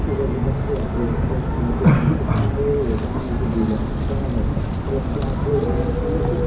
Meljska cesta, Maribor, Slovenia - corners for one minute
one minute for this corner: Meljska cesta 72